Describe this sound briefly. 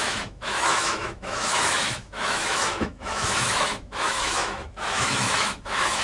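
Hand sanding bar with 180-grit paper block-sanding a wooden-veneered model glider wing.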